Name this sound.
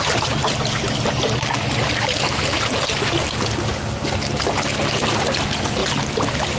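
sea waves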